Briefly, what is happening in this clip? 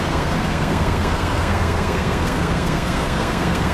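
Light rain dripping on concrete close by, over the steady hiss and low rumble of busy traffic on wet roads below.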